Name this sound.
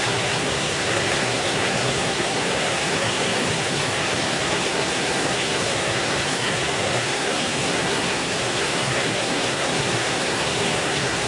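water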